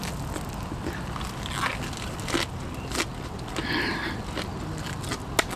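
Close-up chewing and crunching of a lettuce wrap with grilled marinated pork galbi, with scattered crisp clicks from the chewing. A steady hiss runs underneath.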